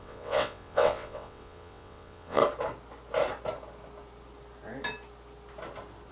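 A utensil knocking and scraping against a rice cooker pot and a bowl as cooked rice is scooped out: several sharp clinks spread over the first few seconds.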